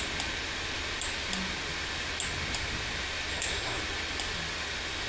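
A few faint, scattered clicks of a computer mouse, its buttons and scroll wheel, over near silence.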